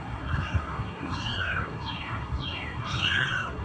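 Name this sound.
cat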